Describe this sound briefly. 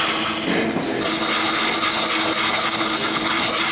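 A dry brush scrubbing paint onto a craft cut-out in quick back-and-forth strokes, faint and scratchy.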